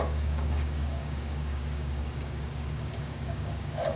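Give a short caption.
A few light clicks and taps of a small screw and nylon washers being handled and fitted.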